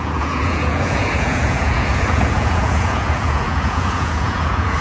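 Steady low rumble and hiss of outdoor background noise, with no distinct events.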